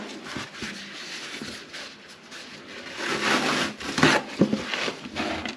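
Rustling handling noise with a few light knocks as cleanup of the floor around the toilet flange gets under way, a gloved hand taking hold of a paper towel near the end. The rustle swells loudest about two and a half to three and a half seconds in, followed by a couple of sharp knocks.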